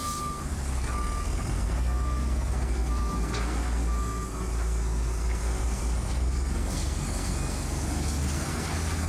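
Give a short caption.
Heavy construction machinery, a backhoe loader and dump trucks, running with a deep steady diesel engine rumble.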